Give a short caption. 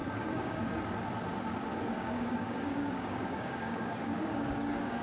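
A steady hum throughout.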